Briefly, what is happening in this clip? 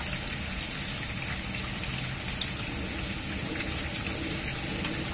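Steady rain falling on tree leaves and the leaf-covered ground, with many scattered single drops ticking.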